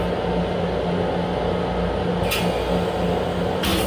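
Long Island Rail Road M7 electric train car's steady running hum and rumble, heard inside its small restroom, with a faint click a little past halfway. Near the end comes a sudden hiss with a low thump, the loudest sound here.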